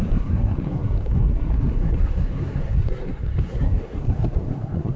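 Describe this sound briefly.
Indian Challenger motorcycle's V-twin engine running steadily at low speed while the bike rolls over a cobblestone track, a deep continuous rumble.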